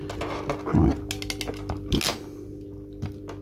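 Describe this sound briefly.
A hand crimping tool and small blue insulated spade connectors being handled on a wooden table: scattered clicks and knocks.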